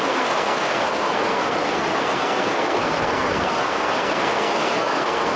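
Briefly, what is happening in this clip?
Small surf breaking offshore and washing up over a sandy beach, heard as a steady, even hiss of waves.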